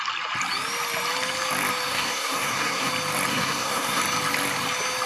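Electric hand mixer switched on about half a second in, its motor whining up to a steady speed and running evenly as the beaters whisk an egg into creamed butter and sugar.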